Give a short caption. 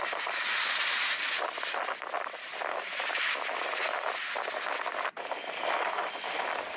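Typhoon wind and surf breaking along a seawall.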